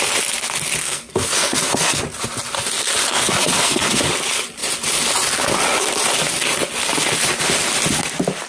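Plastic bubble wrap crinkling and rustling as it is pulled off an item by hand, with many small sharp clicks.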